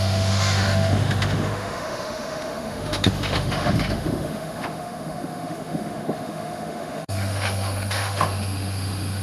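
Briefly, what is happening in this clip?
Komatsu PC75 mini excavator's diesel engine running steadily as it works dirt.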